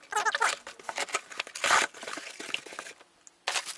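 Box cutter slitting the packing tape on a cardboard box, a run of irregular scratchy rasps, then the flaps coming open and plastic air-pillow packing crinkling near the end.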